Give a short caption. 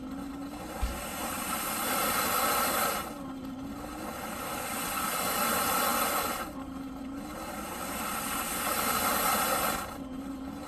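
Eureka PowerSpeed upright vacuum cleaner running.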